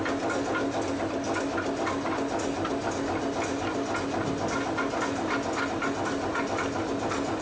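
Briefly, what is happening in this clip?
Two-lane sandwich biscuit machine running: a steady rapid mechanical clatter of many fine ticks over a continuous machine hum.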